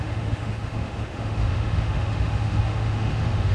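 Car engine idling with a steady low hum, from a vehicle waiting at a closed level crossing.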